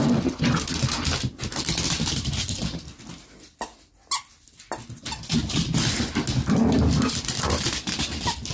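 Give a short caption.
Two dogs, a dachshund and a long-haired dog, play-wrestling on a wooden floor: irregular scuffling and low growly grumbles.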